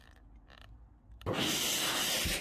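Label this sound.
steam iron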